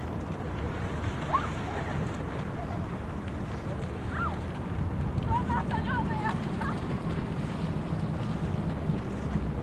Stroomi Beach Tallinn, seaside
recording from the Sonic Surveys of Tallinn workshop, May 2010
21 May 2010, 15:24